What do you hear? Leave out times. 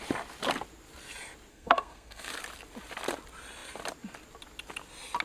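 Dry sticks and branches knocking and clattering against each other and the hearth stones as they are dropped and laid over a campfire: a string of sharp wooden knocks.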